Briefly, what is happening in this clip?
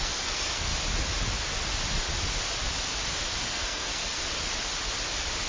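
Steady rushing of a wide waterfall pouring over a low dam onto rocks.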